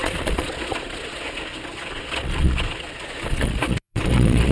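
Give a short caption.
Mountain bike rolling over a rough dirt trail, heard through a handlebar-mounted camera: tyre noise on the gravel and the bike rattling, with wind buffeting the microphone in gusts.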